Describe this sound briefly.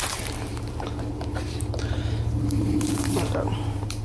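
Crinkling and tearing of a wafer cookie package being handled and pulled open, with scattered crackles and clicks.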